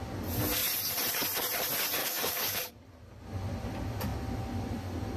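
Compressed air blowing off a CNC lathe chuck and workpiece: a loud, even hiss lasting about two and a half seconds that cuts off abruptly. A low machine-shop hum runs under it.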